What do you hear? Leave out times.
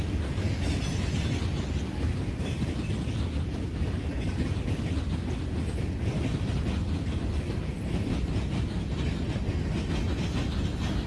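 Freight train cars rolling past close by, covered hoppers and boxcars, in a steady low rumble with faint repeated clicks of the wheels over the rail joints.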